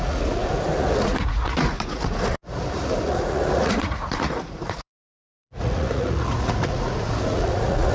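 Skateboard wheels rolling on a hard court surface, broken three times by a sharp clack of the tail popping followed about half a second later by the clack of the board landing: kickflip attempts on flat ground.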